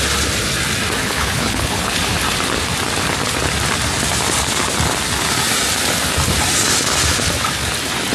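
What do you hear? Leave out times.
Heavy rain falling in a dense, steady hiss, with a few low rumbles of distant thunder underneath.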